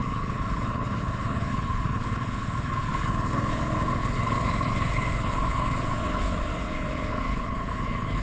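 Motorcycle engine running steadily, an even drone that holds the same pitch and level throughout.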